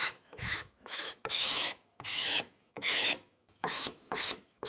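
Steel card scraper drawn in short strokes along the edge of a solid cherry table leg, about nine scrapes roughly two a second, contouring and smoothing the shaped corner.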